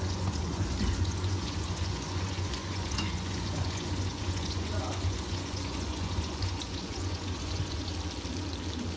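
Slices of raw duck foie gras sizzling and crackling steadily as they sear in a hot frying pan, with one sharp tick about three seconds in.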